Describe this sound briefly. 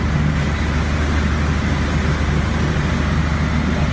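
A yacht's engines running steadily while underway, a constant low drone with a rushing noise of wind and water over it.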